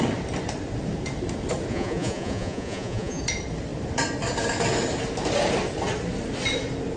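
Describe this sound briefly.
Metal utensils and dishes clinking and knocking in a noodle kitchen as a cook ladles and strains udon over the boiling pots, scattered sharp clinks over a steady hum.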